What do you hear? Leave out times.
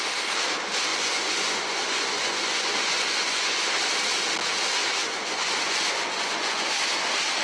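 Heavy rain pelting a moving car's windshield and roof, mixed with tyre spray on the wet road, heard from inside the cabin: a steady rushing hiss that swells and eases with the gusts.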